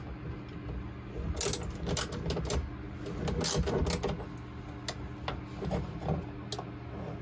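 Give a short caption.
Small metal clicks and rattles from a 7 mm socket on a long extension, turned by hand on screws inside an inverter's metal cabinet.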